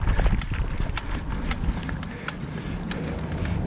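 Road bike rolling over cobblestones: a fast, irregular rattle of clicks and knocks over a low rumble, easing off about halfway through.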